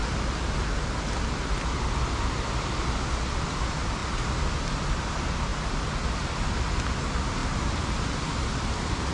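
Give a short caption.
Mountain stream running full after heavy rain, a steady rushing wash of water.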